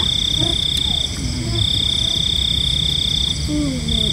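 Night insect chorus: a cricket trilling at one steady high pitch in bouts of one to two seconds, broken twice by short pauses, over a fainter steady high drone of other insects.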